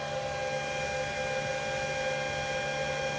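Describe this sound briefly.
Antminer Z9 Mini's cooling fans running at high speed with the miner under full hashing load: a loud, steady rushing noise with several steady whining tones.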